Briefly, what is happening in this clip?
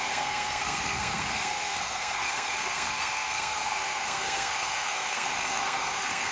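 Powered wood saw running with a steady whir.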